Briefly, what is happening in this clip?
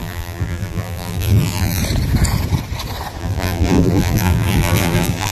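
Footsteps of a person walking on grass and a paved path, with wind and handling rumble on a phone's microphone.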